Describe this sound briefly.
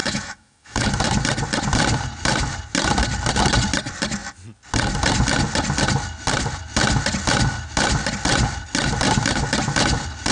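Modular rhythm machine of eight wooden box modules whose electromechanical beaters strike the wood, playing rapid, dense knocking patterns.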